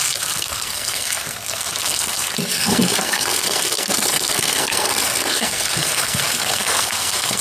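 A stream of running water pouring into a metal basin of vegetables and splashing steadily, with small splashes as hands rinse enoki mushrooms and water spinach under it.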